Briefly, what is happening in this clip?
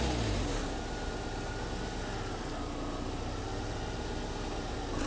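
Subaru Legacy Touring Wagon 2.0R's 2.0-litre boxer four-cylinder engine through its dual exhaust, falling back from a rev to a steady idle.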